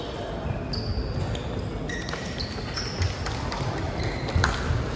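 Basketball game on a hardwood court in a large sports hall: sneakers squeak several times on the floor, with a few thuds of the ball.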